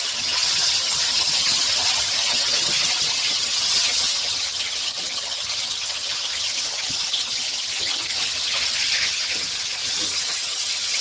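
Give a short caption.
Flour-coated chicken pieces deep-frying in hot oil.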